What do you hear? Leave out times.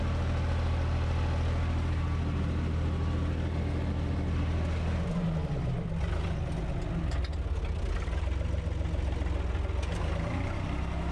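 UTB 445 tractor's diesel engine running steadily, heard from inside the cab.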